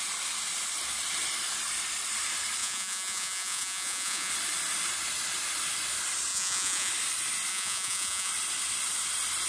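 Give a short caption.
Steady hiss of high-pressure hot-water jets from a pressure washer's four-nozzle spray head blasting a steel wire rope.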